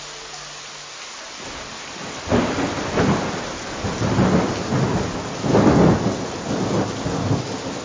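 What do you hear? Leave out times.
A thunderstorm: heavy rain falling.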